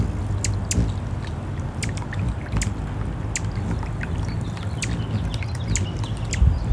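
Small electric fountain pump in a planter-saucer birdbath, its spout of water bubbling and trickling, with a low steady hum underneath and scattered sharp high ticks.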